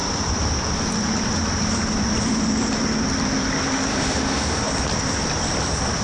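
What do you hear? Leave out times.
Steady high-pitched chorus of insects over the even hiss of fast-moving creek water, with a few sharp ticks.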